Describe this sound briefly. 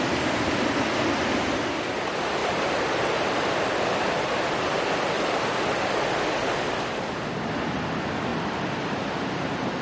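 Rushing of a river in flood.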